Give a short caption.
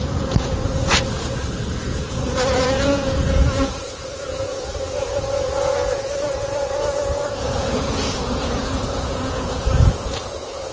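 Honeybees buzzing in a steady, slightly wavering hum from a ball of worker bees clustered on the grass, the clump that forms when workers ball a queen.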